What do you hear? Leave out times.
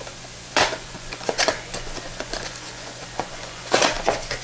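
Trading cards and foil pack wrappers being handled: soft, scattered rustles and card flicks.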